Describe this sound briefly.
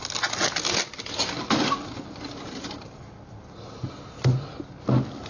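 Foil trading-card pack wrappers crinkling and rustling as packs and cards are handled.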